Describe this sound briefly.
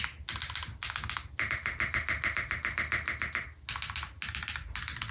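Custom Gas67 mechanical keyboard with lubed Cherry MX Black linear switches on a polycarbonate plate.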